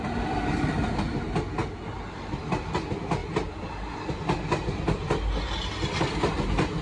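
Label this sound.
train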